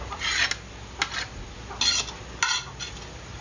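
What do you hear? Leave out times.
Metal spatula scraping across a large metal wok as cooked noodles are scooped out onto a plate: a series of short scrapes and clinks, about five in all.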